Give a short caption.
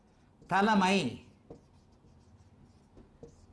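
Marker pen writing on a whiteboard: faint short scratches and taps, one for each stroke of the letters.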